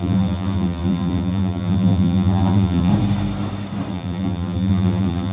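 Siemens iQ100 front-loading washing machine in its main wash after heating has finished, its motor turning the drum with the wet laundry. A steady motor hum, with a thin high whine and the swish of the tumbling load rising and falling slightly.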